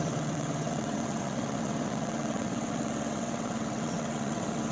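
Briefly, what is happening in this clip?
Diesel engines of a Changlin wheel loader and a Landini farm tractor running hard under load as the loader pushes the mud-stuck tractor and its loaded trailer.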